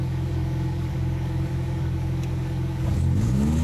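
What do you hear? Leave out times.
Engine of an off-road 4x4 on mud tyres working through deep mud.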